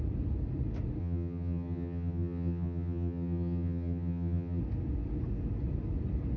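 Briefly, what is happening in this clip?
Steady cabin noise of an Airbus A320-233 in flight, heard from a window seat beside the wing: a low, even rush of airflow and the running IAE V2500 turbofan, with a faint steady hum over it.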